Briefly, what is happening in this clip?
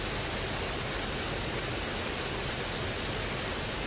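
Mountain torrent rushing steadily over boulders and small cascades, a constant even rush of water with no change.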